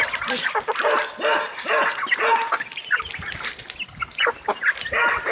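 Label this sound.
chicken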